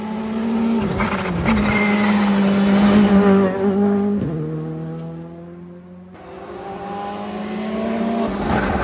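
A rally car's engine at full race speed, its pitch stepping with gear changes as it approaches, lifting and dropping pitch into the corner, passing about three seconds in and fading away. From about six seconds in a second rally car is heard approaching, getting steadily louder.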